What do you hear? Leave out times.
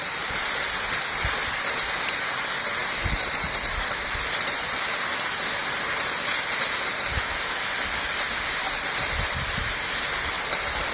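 Skis sliding up a platter-lift track on hard, icy snow: a steady hissing scrape.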